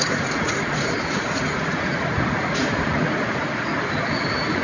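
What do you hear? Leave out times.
Thekua, wheat-flour dough cakes, deep-frying in hot oil in a kadhai: a steady sizzle of bubbling oil.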